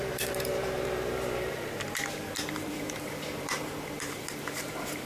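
Sharp clicks and taps of hard plastic and a small screwdriver as a Hyundai Santa Fe's steering-wheel cruise-control switch unit is handled and screwed back together. About six louder clicks are spread through, and a low hum in the first second and a half fades out.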